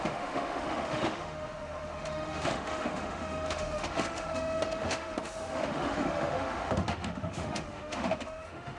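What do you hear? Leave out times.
Automated side-loader garbage truck dumping a recycling cart: the engine and hydraulics run with a steady whining tone while the lift arm grips, raises and shakes the cart, with repeated clanks and knocks and trash dropping into the hopper.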